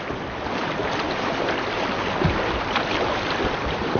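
Steady rushing of whitewater river current, with a couple of short faint knocks about two and a half and three seconds in.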